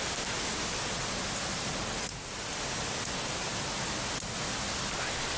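Steady rush of a mountain stream, with four or five sharp snaps of dry twigs being broken to feed a small campfire.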